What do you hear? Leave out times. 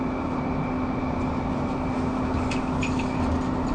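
Roslagsbanan electric light-rail train running, heard from inside the carriage: a steady rumble of wheels on the track with a constant whine.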